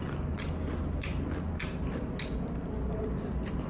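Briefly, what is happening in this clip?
Close-miked eating: biting and chewing, with many sharp, crisp clicks and crunches scattered throughout.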